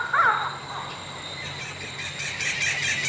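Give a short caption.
Night ambience with insects chirring in a steady high tone.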